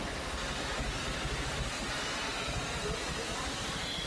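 Amusement-park train's steam-style locomotive rolling past close by, a steady rumble of its wheels on the track.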